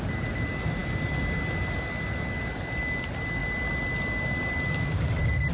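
Heavy rain pouring down on a flooded street, with a steady low rumble underneath. A single steady high-pitched tone sounds through most of it and stops shortly before the end.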